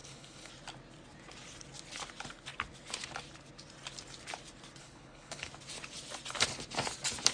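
Scattered light clicks and taps, with a denser cluster near the end, over a steady low hum in a small room.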